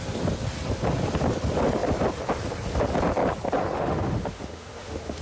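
Wind buffeting the phone's microphone as a pontoon boat runs across open water, over the rush of the wake along the hull.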